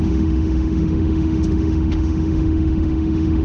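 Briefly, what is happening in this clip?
Kubota SVL75-2 compact track loader's diesel engine running steadily under work, with a constant droning tone over the engine noise.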